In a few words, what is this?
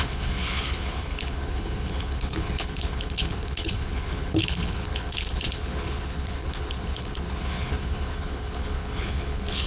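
plastic bag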